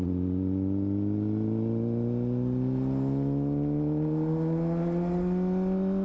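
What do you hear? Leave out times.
Suzuki GSX-R1000's inline-four engine running under way.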